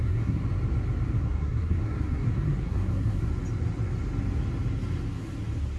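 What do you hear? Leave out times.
Low, steady rumble of a car driving, heard from inside the cabin.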